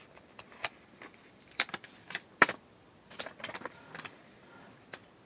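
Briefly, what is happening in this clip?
Paper sticker sheet and planner pages being handled by hand: faint, irregular clicks and short rustles of paper.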